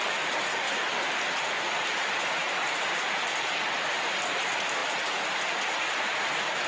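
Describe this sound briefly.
Rain falling steadily, an even unbroken hiss that holds the same level throughout.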